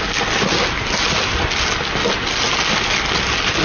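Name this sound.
cardboard box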